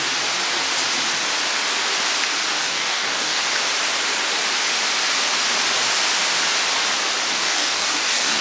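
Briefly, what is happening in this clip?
Steady rushing of the underground stream running through the limestone cave.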